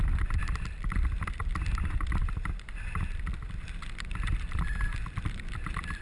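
Rattles and knocks of a bicycle ridden over a bumpy snow-covered trail, a quick irregular run of clicks over a steady low rumble.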